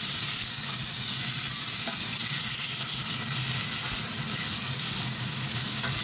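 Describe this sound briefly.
Onion, ginger and tomato sizzling in hot oil in a stainless steel saucepan while a wooden spoon stirs them: the sauté of the aromatics.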